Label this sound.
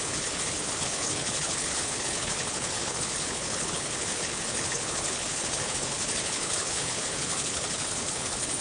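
combine harvester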